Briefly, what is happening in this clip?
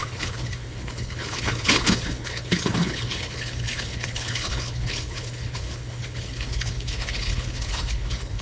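Rustling and crinkling of wrapping, with irregular small clicks and light knocks, as pie crust is unwrapped and handled.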